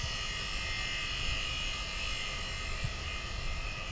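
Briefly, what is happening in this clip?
Steady drone of a dive boat's machinery, with wind gusting on the microphone.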